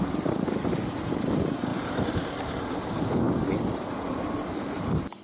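Wind buffeting the microphone of a camera riding along on a moving bicycle: a loud, rough, uneven rumble. It cuts off suddenly near the end.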